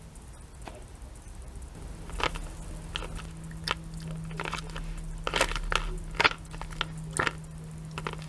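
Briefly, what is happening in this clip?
Fox cub chewing and crunching food from a plastic tub close by: irregular sharp crunches and clicks.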